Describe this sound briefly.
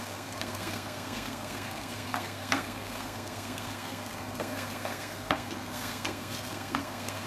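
Rice and chicken stir-frying in a frying pan: a steady sizzle under irregular clacks and scrapes of a flat spatula against the pan as the rice is turned and broken up.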